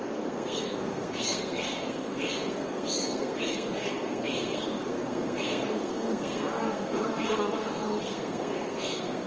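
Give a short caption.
Small birds calling with short, sharp chirps over a steady hush of wind in pine trees.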